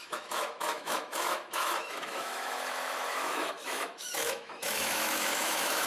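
A cordless drill driving screws into wood: a quick series of short trigger bursts, then a run of a second and a half, and a louder, steady run starting about four and a half seconds in.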